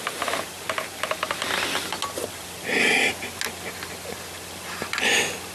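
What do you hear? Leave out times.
Opossum chewing dry cat food.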